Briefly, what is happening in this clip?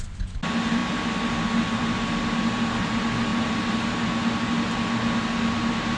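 Arc welding with a hand-held wire-feed welding gun, joining a steel plate onto a race car's front spindle bracket.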